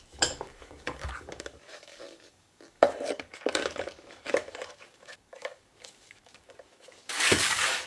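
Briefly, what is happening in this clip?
Clicking, clattering and rustling of plastic and metal as a car cabin blower motor is handled and clamped in a bench vise.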